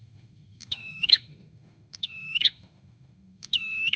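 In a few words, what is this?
tailorbird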